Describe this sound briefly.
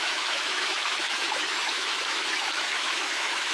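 Shallow stream running over rocks, a steady rushing of water.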